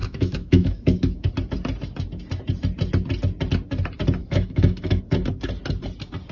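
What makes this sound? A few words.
cat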